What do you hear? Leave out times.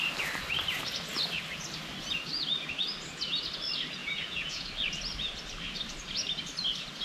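Several small birds singing, with many quick, overlapping chirps and short rising and falling notes, over a faint steady background hiss.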